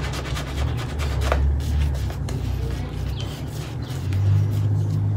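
Shaving brush face-lathering soap on a wet, lathered face: rapid scratchy strokes of the bristles swirling through the lather.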